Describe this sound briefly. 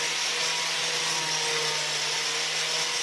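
Angle grinder with a diamond tuck-pointing blade cutting slots into a brick.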